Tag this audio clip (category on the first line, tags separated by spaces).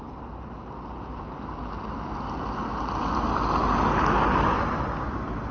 Sound effects > Vehicles
road car